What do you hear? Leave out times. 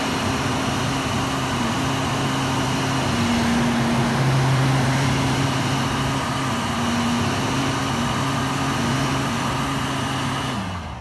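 Electric heat gun running, a loud steady blowing rush over a low motor hum, as it shrinks heat-shrink tubing over soldered wire splices.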